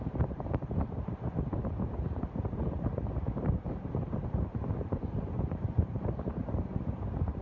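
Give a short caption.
Saijo Denki air conditioner outdoor unit running, its metal-bladed condenser fan blowing a steady low rush of air with buffeting on the microphone.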